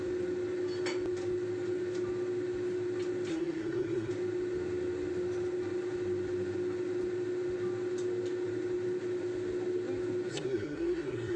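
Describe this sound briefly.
Steady hum of a kitchen range hood fan, with a spatula clicking and scraping now and then in a nonstick wok as julienned ginger is stir-fried over a low flame.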